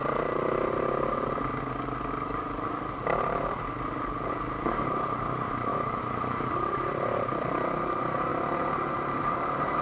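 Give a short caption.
Enduro dirt bike's engine running steadily under way along a rough trail, heard from on board the bike. A few sharp knocks cut through it.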